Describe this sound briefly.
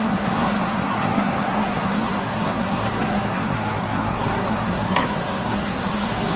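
JCB 3DX backhoe loader's diesel engine running steadily while the backhoe digs soil.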